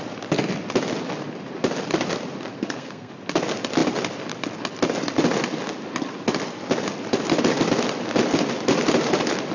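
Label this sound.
fireworks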